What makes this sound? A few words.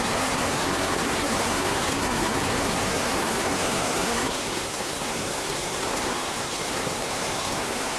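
rain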